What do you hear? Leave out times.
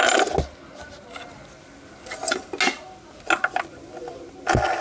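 Metal fidget spinner clicking and clattering against a hard tabletop as it is set down, spun and picked up.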